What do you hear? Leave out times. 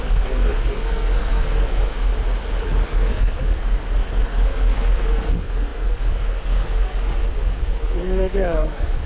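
Wind blowing over the microphone high above the open sea, a steady low rumble and rushing.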